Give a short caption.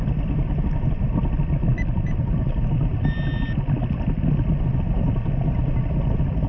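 Steady low underwater rumble picked up by a submerged camera.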